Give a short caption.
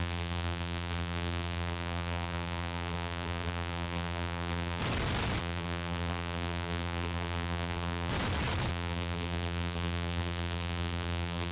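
Harsh noise wall: a dense, unchanging mass of distorted static covering every pitch, heaviest in a deep low rumble, held at a steady loud level with no breaks.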